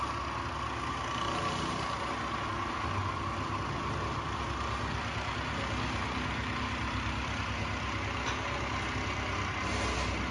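CTEC mattress tape edge machine running as its sewing head stitches tape around the mattress edge: a steady mechanical run with a fast, even stitching chatter and a whine that fades partway through and returns near the end.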